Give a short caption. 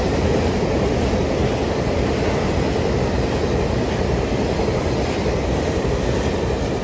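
JR Freight EF65 electric locomotive hauling a train of tank wagons through a station at speed.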